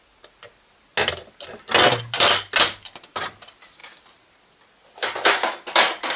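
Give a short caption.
Plastic parts of an HP Photosmart C3180 printer-scanner knocking and clattering as the scanner section is handled and lifted off. The sounds come in three clusters of clicks and knocks.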